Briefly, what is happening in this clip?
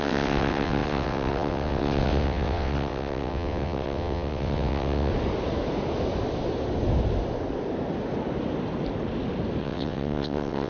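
Ocean surf washing on the shore, mixed with wind buffeting the microphone, a steady rush of noise.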